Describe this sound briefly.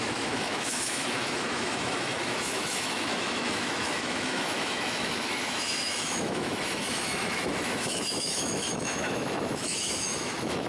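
Double-stack intermodal container train rolling past: steady rumble and rattle of the loaded well cars' wheels on the rails, with clickety-clack over the joints and occasional thin, high wheel squeal.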